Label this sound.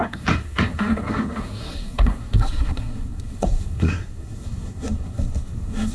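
valve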